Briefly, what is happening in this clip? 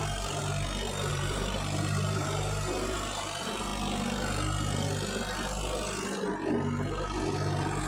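A motor engine running at a steady speed under a loud, even rushing noise.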